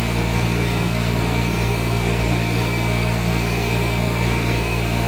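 A steady low mechanical hum that holds unchanged throughout.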